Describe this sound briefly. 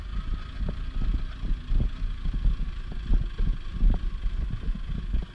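1986 JCB telehandler's diesel engine running as the machine drives with a load of brash on its forks.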